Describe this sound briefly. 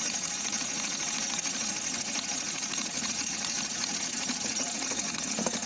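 Homemade electromagnetic single-cylinder model engine running steadily at speed, its piston and flywheel going fast.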